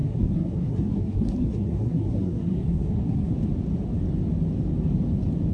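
Steady, low drone of an airliner's jet engines and airflow heard inside the passenger cabin during the climb after takeoff.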